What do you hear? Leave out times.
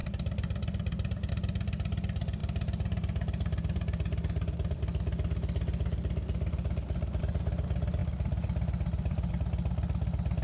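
2003 Harley-Davidson Electra Glide's fuel-injected Twin Cam 88 V-twin idling steadily, running cleanly with no odd noises.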